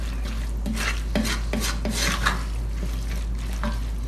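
Wooden spoon stirring a thick sautéed vegetable mixture in a cast-iron pot, with irregular soft scrapes and light knocks of the spoon against the pot.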